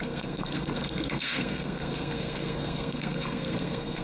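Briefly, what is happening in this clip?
A spatula scraping and stirring a stiff, crumbly graham-cracker and condensed-milk mixture in a glass bowl, with scattered clicks and knocks against the glass.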